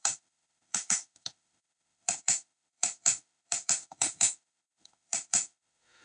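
Keypad buttons of a Satlink WS-6906 handheld satellite finder being pressed to key in digits, each press a quick pair of clicks, about eight presses at an uneven pace.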